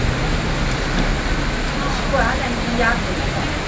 Beitou Park - In the rest of the tourists
26 October 2012, ~16:00